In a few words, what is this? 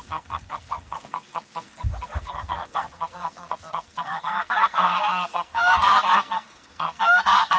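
goose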